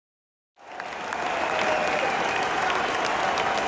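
Silence for about the first second, then a baseball stadium crowd applauding and chattering at a steady level, with scattered individual claps.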